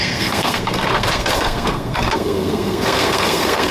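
Clicks and knocks of a door and footsteps as someone comes into a small room. About halfway through, a steady air-conditioning hum sets in.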